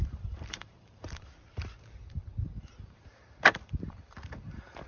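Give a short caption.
Footsteps and scuffs on an asphalt-shingle roof: irregular sharp clicks and knocks over low, uneven rumble.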